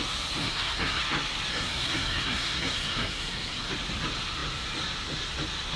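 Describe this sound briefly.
Small tank steam locomotive venting steam with a loud, steady hiss.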